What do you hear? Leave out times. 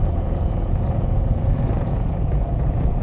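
Motorcycle engine running as it rides slowly through congested city traffic, among the engines of surrounding cars and scooters.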